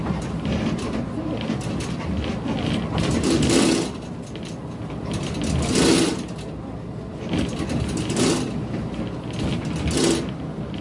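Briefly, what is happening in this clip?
Cab noise of a large vehicle driving: engine running with a steady mechanical rattle and clatter, and four louder bursts of noise.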